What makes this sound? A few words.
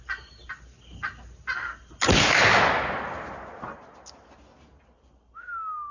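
flintlock rifle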